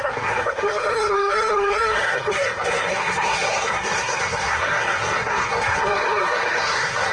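Basuri telolet multi-tone horn playing a tune: a run of held horn notes stepping from pitch to pitch, several notes a second, without a break.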